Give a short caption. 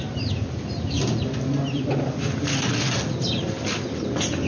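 Chickens clucking, low and on and off, with scattered sharp clicks and knocks.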